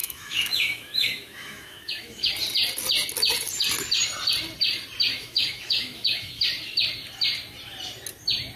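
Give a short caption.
Hilsa fish being scaled by scraping it against a bonti's curved blade.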